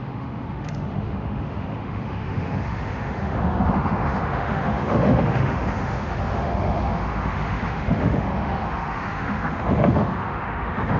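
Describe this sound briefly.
Cars driving across the railroad grade crossing, their tyre noise swelling and fading as each passes, with a few sharp thumps as wheels go over the rails. Wind buffets the microphone.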